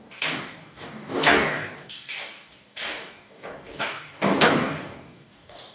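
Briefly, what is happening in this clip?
4 1/2" angle grinders being set one after another into a plasma-cut steel wall rack: a string of irregular knocks and clunks of the grinder bodies against the steel, some with a short ring.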